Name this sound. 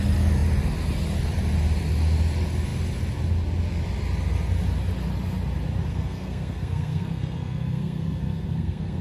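truck engine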